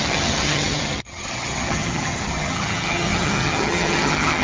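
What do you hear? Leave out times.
A houseboat under way: its petrol outboard motor drones steadily under wind on the microphone and rushing water from the wake.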